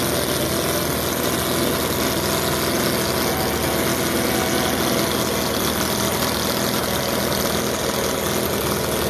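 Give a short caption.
Miniature water-cooled PeeWee V4 spark-ignition model engine running steadily on test after a water leak into its crankcase was repaired.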